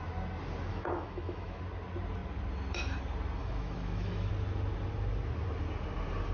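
Metal spoon clinking against a glass mixing bowl twice, sharply, while scooping cake batter, over a steady low hum.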